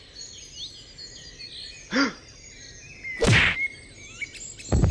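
Soundtrack of birds chirping in the background, with added hits over it: a short thud about two seconds in, a loud sharp whack about three and a half seconds in, and a rapid run of clicks and knocks near the end.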